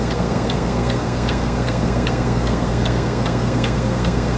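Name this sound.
ticking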